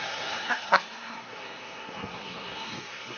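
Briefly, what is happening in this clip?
VW Beetle air-cooled flat-four engines revving while driving through mud, the engine note repeatedly rising and falling in pitch.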